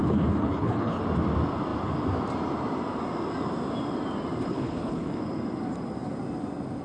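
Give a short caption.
Škoda 26T low-floor electric tram approaching along the street and slowing into a stop, rumbling over the rails. A faint electric whine falls in pitch as it slows.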